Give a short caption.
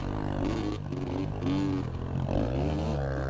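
Dirt bike engine revving up and down as it is ridden, its pitch rising and falling over and over with throttle and gear changes.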